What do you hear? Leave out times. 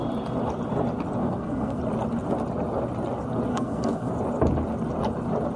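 GE dishwasher running its wash: a steady rush of water spraying and sloshing inside the tub.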